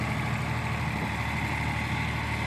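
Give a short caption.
Sonalika farm tractor's diesel engine running steadily while it hauls a trailer loaded with sand.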